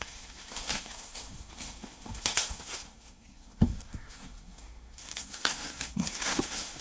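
Clear plastic shrink-wrap film crinkling and crackling as it is peeled off a cardboard box, with a single thump about four seconds in.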